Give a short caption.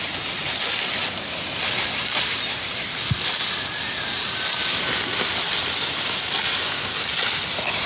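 Ripe rice stalks being cut by hand and rustling, close by.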